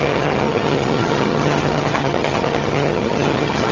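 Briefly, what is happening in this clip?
Empty autorack freight cars rolling past at speed: a steady rumble and clatter of steel wheels on the rails.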